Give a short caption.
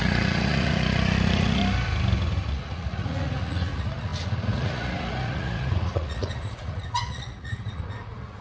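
A small motorcycle engine running and revving as the bike pulls away, rising and falling in pitch.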